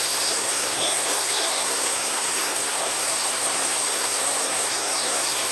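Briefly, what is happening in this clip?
Rushing mountain stream pouring over rocks, a steady water noise, with a steady high-pitched whine above it and small birds chirping in short bursts now and then.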